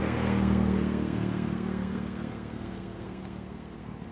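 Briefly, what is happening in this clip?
A motor vehicle passes by.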